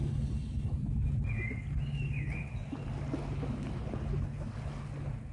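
Wind on the microphone with small waves lapping against shore rocks, a steady low rumble. About one and a half seconds in comes a brief high gliding call.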